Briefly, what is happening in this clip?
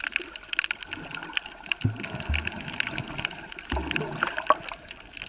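Water bubbling and sloshing as a snorkeler swims, heard from beneath the surface.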